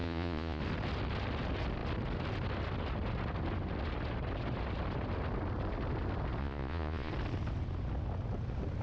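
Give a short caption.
Wind rushing over a helmet-camera microphone while riding a KTM 1290 motorcycle, with its V-twin engine running underneath.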